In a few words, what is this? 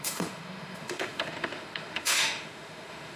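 slingshot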